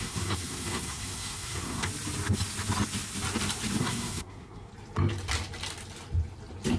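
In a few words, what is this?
kitchen tap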